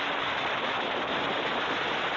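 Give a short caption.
Steady rushing wind and road noise in the cabin of a BMW E36 M3 race car at speed, with no clear engine note above it.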